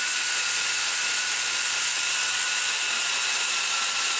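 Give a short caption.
Die grinder with a burr whining at a steady high pitch as it grinds the cast-iron exhaust port of a Chevy small-block 601 cylinder head.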